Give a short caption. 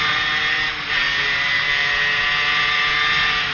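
Small trail motorcycle's engine running under way, with wind and road noise.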